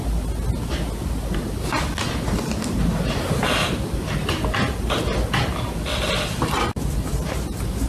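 A metal spoon clinking and scraping against a metal baking tray as roasted potatoes are lifted onto a platter: a few sharp clinks with short scrapes in between.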